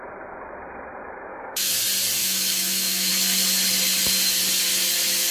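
Small toy quadcopter drone with a ring-shaped propeller guard flying: its motors and propellers make a steady hiss with a low hum. The sound gets abruptly louder about two seconds in.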